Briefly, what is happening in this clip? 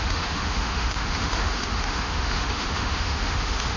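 Steady rain falling with a low rumble underneath. Birds chirp in quick, high trills in stretches over it.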